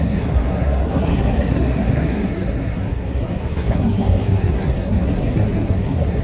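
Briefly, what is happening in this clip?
Freight cars of a long mixed freight train rolling past: a steady rumble and clatter of steel wheels on the rails.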